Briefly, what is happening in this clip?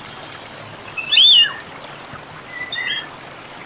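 Scarlet finch calling.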